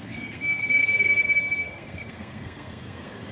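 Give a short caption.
Tram running along a busy city street over a steady rumble of traffic.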